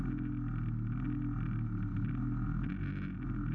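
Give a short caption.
Several vintage two-stroke Vespa scooters idling together while stopped, their engines running steadily with small shifts in pitch.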